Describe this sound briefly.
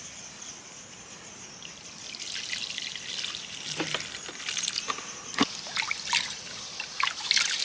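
Water trickling and splashing.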